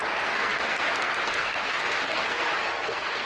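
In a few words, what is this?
audience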